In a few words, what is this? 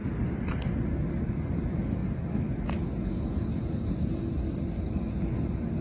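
chirping animal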